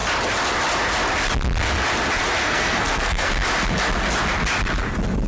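Audience applauding: dense, loud clapping that dies away near the end.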